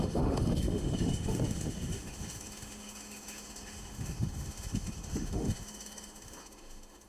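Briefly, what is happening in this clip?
Irregular gusts of wind rumbling on the microphone outdoors, over a steady low mechanical hum.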